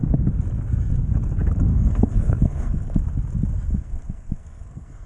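Mountain bike ridden fast along a dirt forest trail: wind buffeting the action camera's microphone over the tyres' rumble, with frequent small clicks and rattles from the bike over bumps.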